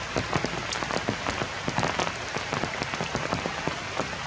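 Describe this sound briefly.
Steady rain falling on forest leaves and branches: an even hiss of many close drops.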